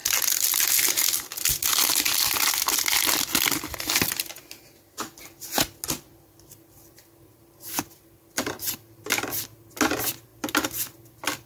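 A foil Pokémon booster pack wrapper being torn open and crinkled for about four seconds, then a run of light, separate clicks and flicks as the trading cards are slid one at a time through the hand.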